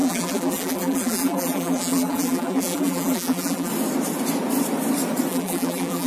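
Scissors cutting a paper circle into a spiral: faint, irregular snips over a steady low hum.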